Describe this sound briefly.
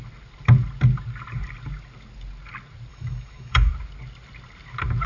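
Wind buffeting the microphone aboard a J/24 keelboat under sail, an uneven gusty rumble, with water noise from the hull moving through the chop and scattered short knocks.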